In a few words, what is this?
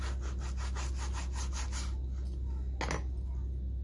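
knife cutting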